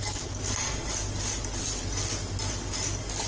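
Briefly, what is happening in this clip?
A metal spoon stirring fried crispy corn kernels in a glass bowl: a continuous run of light clicks and scrapes, with a few sharper clinks of spoon on glass.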